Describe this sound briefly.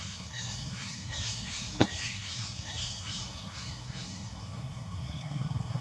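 Outdoor ambience with birds calling: four short, even whistled notes early on.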